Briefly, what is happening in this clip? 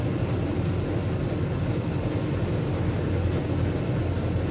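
German U-boat diesel engines running steadily: a low, even rumble with a constant hum.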